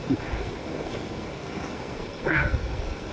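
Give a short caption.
A few brief vocal calls over a faint even background.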